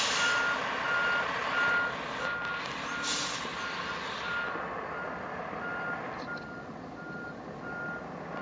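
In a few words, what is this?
reversing alarm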